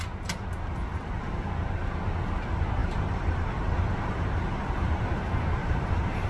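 Motorized target carrier running along its track, its motor noise growing steadily louder over several seconds, then stopping with a loud clunk at the end.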